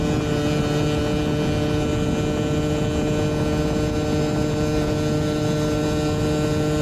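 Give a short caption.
Small motorcycle engine running steadily at cruising speed, heard from the rider's seat over steady wind noise.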